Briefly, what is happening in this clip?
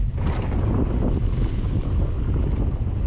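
Wind buffeting the microphone of a camera on a moving mountain bike, a loud steady rumble, with scattered clicks and rattles from the bike on the trail.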